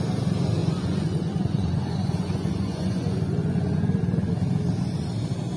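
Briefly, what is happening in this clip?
Small quad bikes running as they are ridden around a dirt track, giving a steady engine drone.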